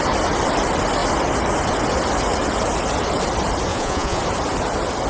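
Winter wind blowing steadily through forest trees, a continuous rushing with a low rumble beneath it.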